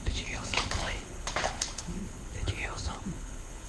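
A person whispering two short phrases, with a few sharp clicks in between.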